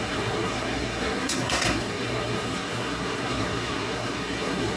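Steady background hum, with three quick, sharp clinks about one and a half seconds in as cookware is handled after the lid comes off the frying pan.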